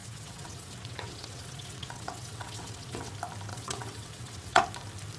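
Sliced onion and garlic sautéing in hot oil in a wok: a steady sizzle, with a wooden spatula scraping and tapping as it stirs, and one louder knock about four and a half seconds in.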